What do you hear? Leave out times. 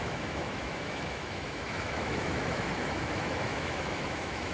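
Small ocean waves breaking and washing up a flat sandy beach.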